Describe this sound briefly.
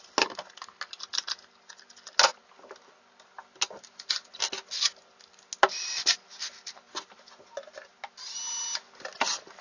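Drill boring holes through a plastic bucket lid in several short bursts.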